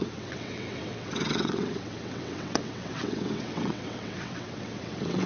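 An Oriental cat purring softly, the purr swelling in phases about every two seconds. There is one sharp click about two and a half seconds in.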